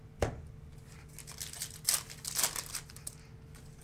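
A trading-card pack wrapper being torn open and crinkled, in a few short crackling bursts about two to three seconds in. A single sharp tap comes about half a second in.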